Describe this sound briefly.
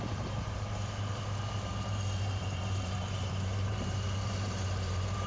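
Heavy diesel engine of road-building earthmoving machinery running steadily.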